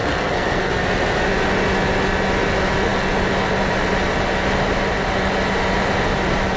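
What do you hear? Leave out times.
Electric motor and pusher propeller of a Dynam Hawk Sky RC plane running at a steady pitch in flight, mixed with a rushing hiss of wind, heard through the plane's onboard camera microphone.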